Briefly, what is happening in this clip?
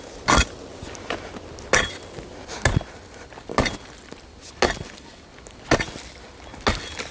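Steel hoe blade chopping into tree roots and packed dirt.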